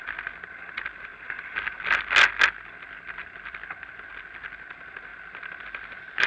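Ride noise from a bicycle-mounted action camera rolling over paving slabs: a steady rattling hiss full of small clicks. It is broken by two loud bursts of noise, one about one and a half seconds in and one near the end.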